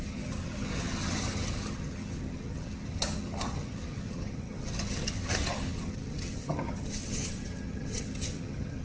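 Cling film being pulled from its box and smoothed flat on a countertop: crinkling, rustling plastic with a few sharp snaps, over a steady low hum.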